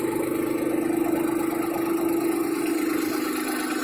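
Kubota Aste A-19 compact diesel tractor engine idling steadily.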